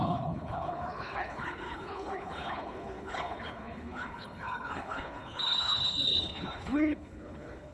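Several voices calling and shouting over one another. About five and a half seconds in, a high, steady tone sounds for about a second, followed by a brief loud shout.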